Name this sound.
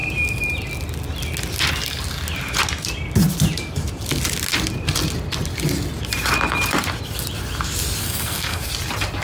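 plastic film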